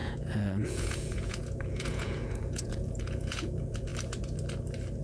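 Layers of a plastic Moyu GEO Cube, a 3x3 shape-mod twisty puzzle, being turned by hand: a quick, irregular run of light plastic clicks and clacks as the pieces snap round. A brief voice sound comes about half a second in.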